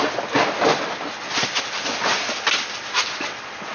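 Dogs running through dry leaves: irregular crunching footfalls and rustling, several a second.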